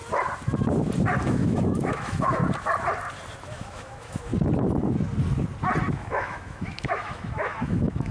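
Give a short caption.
German Shepherd making many short, repeated yips and whines in excitement during obedience heelwork.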